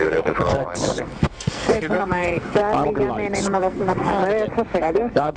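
A voice talking, over a steady low background rumble.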